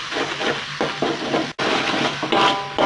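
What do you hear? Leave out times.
Minced chicken and spice paste sizzling in a wok while a metal spatula stirs and scrapes through it, with several sharp clinks of the spatula against the pan.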